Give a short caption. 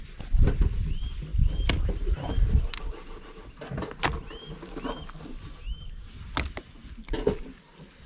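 Hands scraping and scooping loose earth and stones, with irregular clicks and knocks as stones and clods are picked up and set down. Short high chirps recur now and then in the background.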